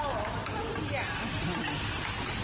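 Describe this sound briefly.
An automatic cosmetic ampoule machine running: its pneumatic cylinders and rotary indexing table make a string of sharp, irregular clicks and clacks over a steady low hum.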